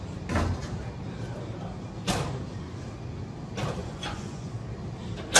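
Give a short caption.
Barbell curls with a fixed-weight barbell.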